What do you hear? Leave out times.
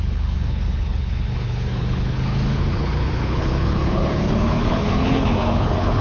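KTM 1290 Super Duke R's V-twin engine running on a gentle warm-up lap of a race circuit, heard from on board over a heavy low rumble.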